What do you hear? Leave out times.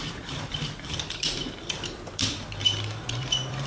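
Rubber brayer rolling acrylic paint across a gelli plate: the tacky paint gives irregular sticky clicks and crackles as the roller passes back and forth.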